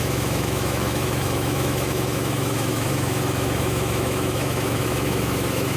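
A wooden longboat's small engine running steadily at cruising speed, pushing the boat upstream. It is a loud, even drone with no change in speed.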